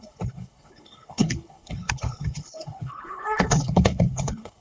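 Computer keyboard typing: faint keystrokes in short bursts, the busiest run of keys about three and a half seconds in.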